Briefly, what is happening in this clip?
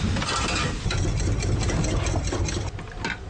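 Galley cooking clatter: a utensil knocking and scraping in a pan and a knife tapping on a cutting board, in scattered clicks and knocks over a steady low rumble.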